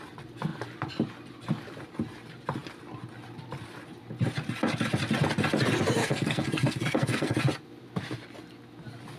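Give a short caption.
A wooden spoon stirring a foamy liquid-soap mixture in a plastic basin: scattered taps and knocks against the basin.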